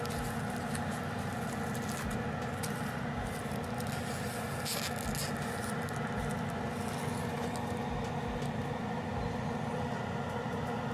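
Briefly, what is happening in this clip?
Plastic packaging being handled: a zip-lock bag and bubble wrap rustle and crinkle in short scrapes and crackles as they are opened by hand.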